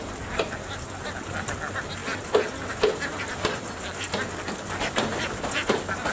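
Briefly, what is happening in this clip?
A large flock of domestic ducks quacking and calling together, a dense continuous chatter of many short calls, as they are moved off a duck boat onto a rice field.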